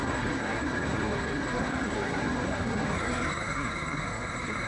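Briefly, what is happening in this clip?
Motor and pusher propeller of a small twin-boom RC plane running in flight, with air rushing over an onboard keychain camera.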